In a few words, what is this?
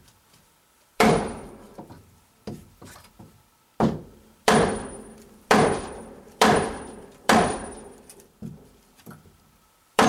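hammer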